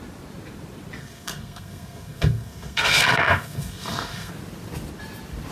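Make-up items being handled on a vanity tabletop: a light click, a knock, then a short loud clattering rummage about two and a half seconds in, followed by fainter handling.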